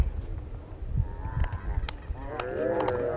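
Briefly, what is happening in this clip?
Several players shouting and calling out at once across a football pitch.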